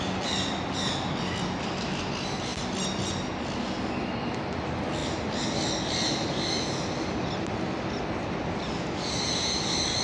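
Birds chirping and calling in several short high-pitched bursts over a steady background hiss, with two sharp clicks, about two and a half and seven and a half seconds in.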